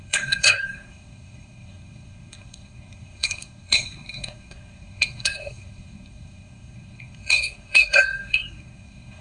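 Dishes clinking: about ten sharp, ringing clinks in small clusters, with pauses of a second or more between them.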